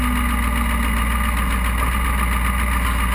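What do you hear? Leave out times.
Off-road buggy engine running with its revs slowly rising and falling.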